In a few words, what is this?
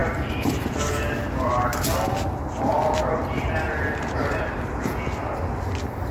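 background voices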